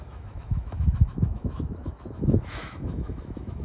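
Low, uneven rumbling and soft thumps of wind and handling noise on a handheld microphone, with a short hiss near three seconds in.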